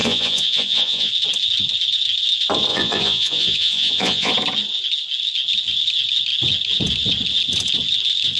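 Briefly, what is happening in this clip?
A steady, high-pitched, pulsing chorus of calling insects. Over it, scattered wooden knocks and rustles from handling a canoe tied at a wooden dock, mostly in the first two-thirds.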